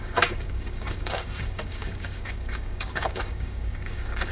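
Pages of a small top-bound paper pad being turned by hand, each turn a brief papery flick, about five in all, over a steady low hum.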